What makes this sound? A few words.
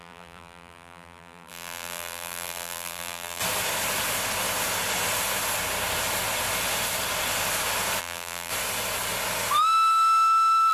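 steam locomotive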